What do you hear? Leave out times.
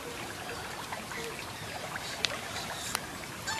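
Shallow creek water trickling steadily over rocks.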